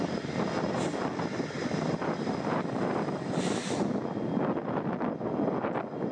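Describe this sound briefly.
Diesel-electric freight locomotives, among them the EMD SD70MAC, rolling slowly past at close range with their diesel engines running loudly.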